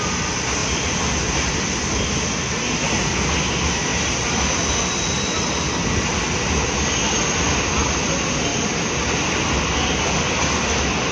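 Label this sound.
train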